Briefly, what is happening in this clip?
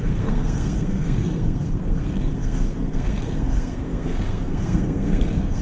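Wind buffeting the microphone and tyre-on-pavement rumble from a bicycle moving along a road, with faint regular ticking throughout.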